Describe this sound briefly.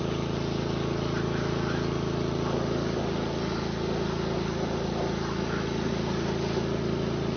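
Suzuki OHV GTS four-stroke engine of a Toro lawn mower running steadily, with the hiss of a pressure washer spray hitting the mower deck.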